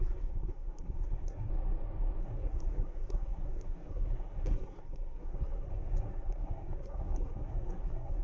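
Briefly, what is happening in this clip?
Cabin noise of a Tesla electric car cruising at about 60 mph on a wet road: a steady tyre and road rumble.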